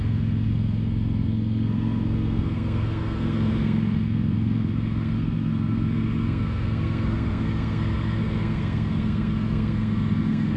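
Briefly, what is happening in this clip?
Motorcycle engine running steadily under way.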